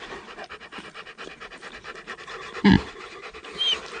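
A dog panting fast and steadily close by, with one short sharp sound about three seconds in.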